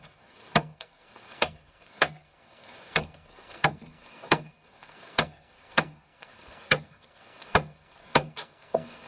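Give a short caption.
A steady hiss of background noise.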